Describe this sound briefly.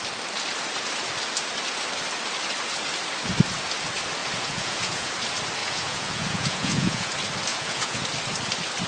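Steady rain falling on a river and its bank, an even hiss of many drops.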